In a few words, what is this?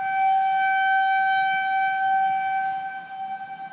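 tornado siren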